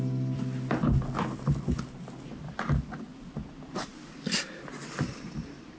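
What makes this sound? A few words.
model bridge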